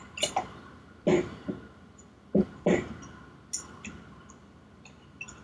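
Metal parts of a pneumatic pump motor and a wrench clicking and knocking as they are handled on a workbench while the top cover bolts are removed. There are scattered light clicks and a few louder knocks between about one and two and a half seconds in.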